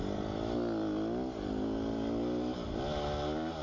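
Honda CRF150R's single-cylinder four-stroke engine running under load while riding on dirt. Its pitch climbs and drops about three times as the throttle is opened and eased off.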